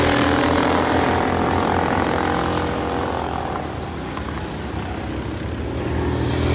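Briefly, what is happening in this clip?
Several go-kart engines running hard as a pack of racing karts goes round the track, their buzz swelling and fading as the karts pass close and move away.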